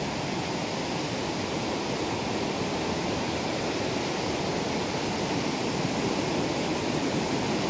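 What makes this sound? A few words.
waterfall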